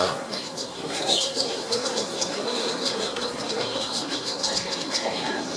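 Barn swallow singing from a perch: a fast, continuous twittering warble of chirps, with a buzzy rattle near the end.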